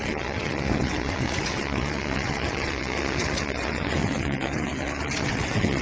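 A tubewell's 6-inch delivery pipe discharging a heavy stream of water into a cement tank, gushing and splashing steadily, with a tractor engine running steadily underneath as it drives the pump.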